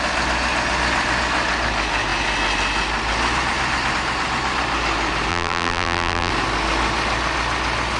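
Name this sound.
truck engine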